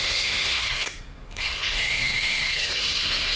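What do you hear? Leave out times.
Ridgid cordless drill spinning a polishing pad to buff a plastic gauge-cluster lens.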